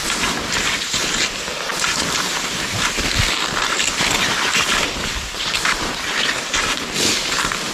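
Footsteps crunching in snow, one or two uneven crunches a second.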